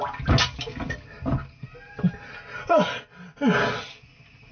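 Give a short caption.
Water splashing and sloshing inside a closed water tank, with a man's short gasps and strained grunts as he struggles for air at the surface.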